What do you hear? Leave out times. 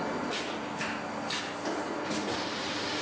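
Automatic wooden spoon hot pressing machine running: a steady motor hum under frequent irregular clicks and clatter of wooden spoons moving through the feeder, with three short bursts of hissing.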